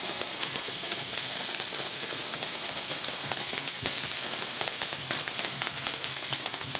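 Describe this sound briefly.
Long strings of Chinese firecrackers going off together in a loud, dense, unbroken crackle of rapid pops.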